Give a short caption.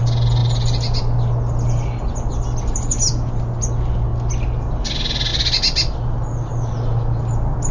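Garden birds, blue tits among them, chirping and calling in short, scattered bursts.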